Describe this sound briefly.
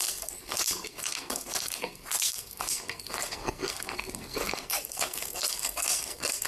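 A person chewing chocolate sweets in the mouth.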